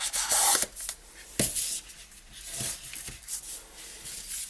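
Cardboard product box being handled: the sleeve slides with a papery rubbing, then there is a sharp tap about one and a half seconds in and a couple of softer knocks as the box is put aside.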